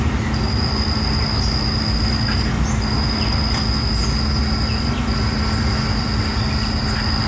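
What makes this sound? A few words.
insect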